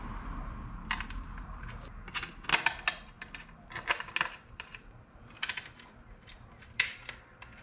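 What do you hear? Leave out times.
Sharp metallic clicks and clinks at irregular intervals as a metal top intake cover is set onto a J-series V6 and its bolts are dropped in and placed by hand.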